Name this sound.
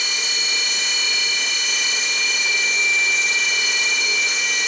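jet engine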